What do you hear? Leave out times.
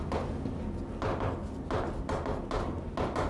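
Chalk tapping and scratching on a chalkboard while someone writes: quick runs of sharp taps, each stroke a click, with short pauses between words.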